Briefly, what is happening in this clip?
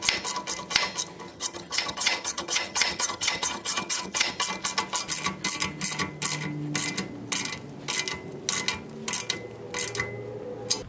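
Socket ratchet clicking in quick, steady runs as it tightens exhaust clamp bolts.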